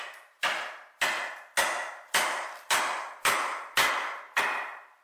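A wood chisel struck repeatedly to chop out a mortise: nine even, sharp blows, a little under two a second, each dying away with a short ring.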